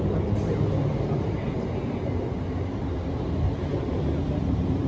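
Train running at a station, a steady low rumble.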